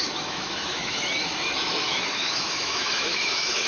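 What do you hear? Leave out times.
Several radio-controlled model race trucks lapping an asphalt track, their motors and drivetrains whining high, with the pitch rising and falling as the cars accelerate, brake and pass close by.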